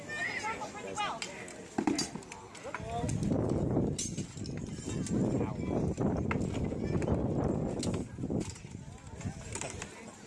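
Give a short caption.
Sparring bout: weapons knocking against a round shield, several sharp knocks spread through the stretch, with scuffling footwork on grass.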